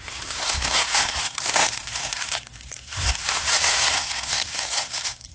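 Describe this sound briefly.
Dry grass stalks and dead leaves rustling and crackling close up, in irregular bursts, as the undergrowth is pushed through.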